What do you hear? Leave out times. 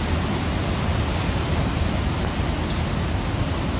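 Steady hiss of hurricane wind and rain, an even wash of noise with a low rumble underneath.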